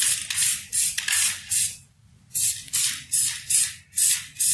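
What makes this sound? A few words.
spray paint can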